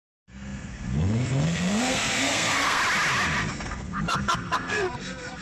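BMW 325's straight-six engine revving hard, its pitch climbing, while the rear tyres spin and squeal against the tarmac in a burnout. It starts sharply about half a second in, is loudest for the next three seconds, then the revs drop and excited voices shout over the idling engine.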